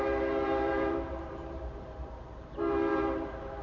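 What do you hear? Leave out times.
Multi-chime air horn of an approaching BNSF ES44DC diesel locomotive sounding a chord in a long blast, a short one and another long one.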